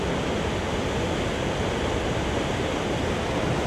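Whitewater river rapids rushing: a steady, even wash of water noise.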